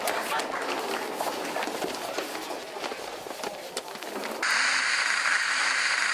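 Crowd voices and scuffling as the best man is led out. About four and a half seconds in, this cuts suddenly to a loud, steady hiss of TV static.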